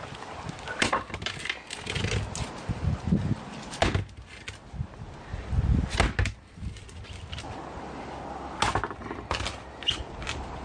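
Machete chopping into the husk of a mature coconut: five sharp chops, roughly two and a half seconds apart, with lighter knocks between.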